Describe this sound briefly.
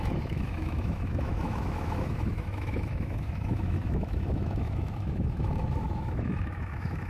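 JCB 3DX Eco backhoe loader's four-cylinder diesel engine running under load, its note rising and falling as the machine drives and works the front loader bucket.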